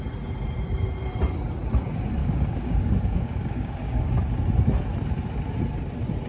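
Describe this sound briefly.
Road traffic and a streetcar coming along street-running tracks: tyre and wheel noise with a slowly falling electric whine as the tram slows.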